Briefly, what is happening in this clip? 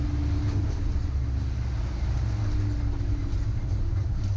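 In-cabin sound of a Dacia Logan race car driving: the engine runs steadily at moderate revs, its note shifting a little, under constant road and wind noise.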